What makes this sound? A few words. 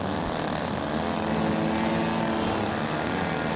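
RC airplane engine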